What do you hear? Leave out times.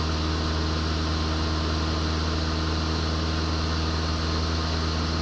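Van's RV-6A light aircraft's piston engine and propeller droning steadily, heard from inside the cockpit in cruise flight.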